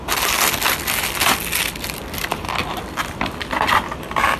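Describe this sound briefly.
Thin clear plastic takeout food container being handled and opened: irregular crinkling and crackling of the plastic lid and tray.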